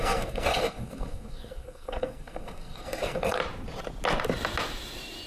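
Scratchy crackles and irregular clicks from fingers handling plastic-insulated wires and electrical tape, with a few sharper clicks about three to four and a half seconds in.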